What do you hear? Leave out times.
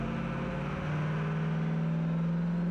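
Duramax diesel drag-race truck running at full throttle down the strip: a loud engine note with a turbo whine that climbs to a high whistle and holds, the engine note dipping briefly a few times.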